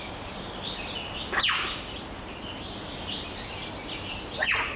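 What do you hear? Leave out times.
Loud, sharp animal calls that sweep quickly down in pitch.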